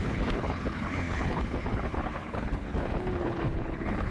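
Loud wind buffeting the microphone of a camera on a moving motorcycle, over the steady running of motorcycle engines at road speed.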